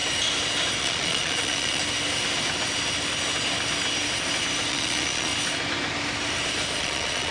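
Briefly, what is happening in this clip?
Loud, steady machinery running.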